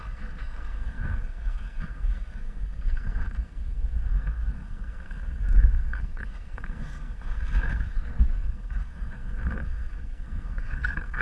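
Skis hissing and scraping through off-piste snow, with wind rumbling on the microphone. A few sharper scrapes break the steady hiss, the strongest about eleven seconds in.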